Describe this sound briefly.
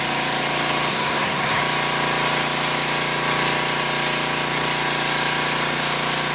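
Gas-engine pressure washer running, its high-pressure water jet hissing steadily against painted house siding over the engine's steady drone.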